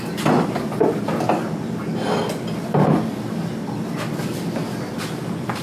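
Kitchen items being handled and set down on a counter: a few scattered knocks and clunks, the loudest about halfway through.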